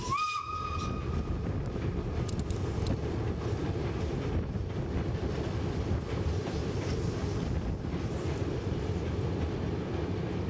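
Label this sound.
steam train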